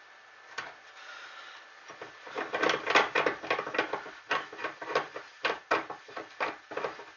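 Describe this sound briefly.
Hand tools and metal fittings clicking and clinking while a thin metal pipe clamped in a bench vise is worked.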